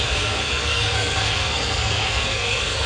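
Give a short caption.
Electric dog-grooming clippers running steadily, a constant motor whir with hiss.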